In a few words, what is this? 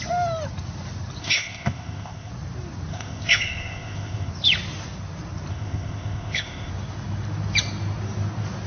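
animal call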